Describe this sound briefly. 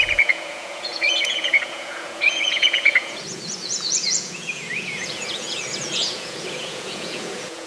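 Wild songbirds singing.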